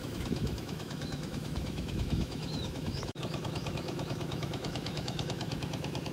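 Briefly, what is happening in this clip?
Small electric gear motor driving a cardboard toy truck, whirring with a fast, even rattle as it runs steadily.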